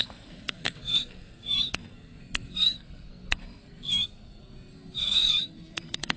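Sharp cracks of small pyrotechnic charges going off, the loudest about a third of half a second in and a quick run of them near the end. Short, squawking calls that wobble in pitch come roughly once a second between the cracks.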